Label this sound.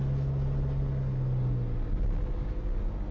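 vehicle engine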